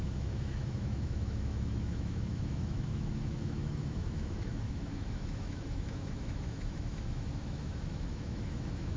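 Heavy truck's diesel engine and road noise heard inside the cab while driving on the motorway: a steady low drone that eases a little about halfway through.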